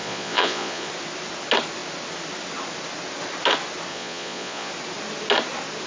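About five faint, sharp little clicks at uneven intervals over quiet room tone, from fishing line and a swivel being worked between the fingers while a knot is tied.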